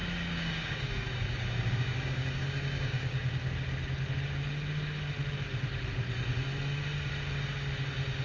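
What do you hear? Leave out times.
Snowmobile engine running while riding.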